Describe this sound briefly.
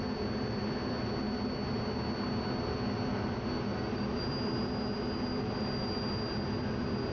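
Steady roar of an F-16 fighter's jet engine heard from inside the cockpit during display flying.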